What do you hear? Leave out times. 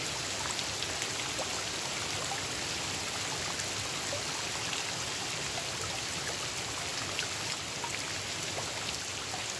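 Steady rain falling on the open water of a fish pond: a dense, even hiss of drops hitting the surface, with many small splashes and a few louder drop hits standing out here and there.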